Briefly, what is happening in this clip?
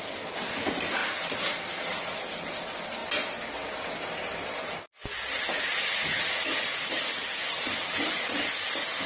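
Masala paste sizzling in hot oil in a metal kadhai while a metal spatula stirs and scrapes it, giving many short sharp clicks over a steady hiss.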